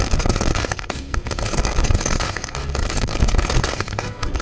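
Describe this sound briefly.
Ground firework tube spraying a fountain of sparks and throwing stars up.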